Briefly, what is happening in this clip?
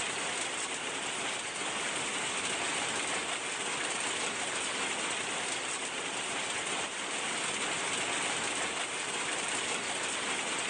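Heavy rain falling steadily, an even hiss that does not let up.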